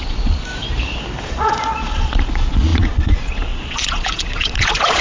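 A hooked carp splashing and sloshing at the surface beside a kayak, building to its loudest splash near the end.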